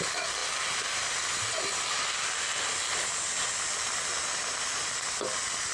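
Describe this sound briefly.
Vegetables and chicken liver sizzling as they are stir-fried in a wok, with a metal ladle scraping and knocking against the pan at irregular moments.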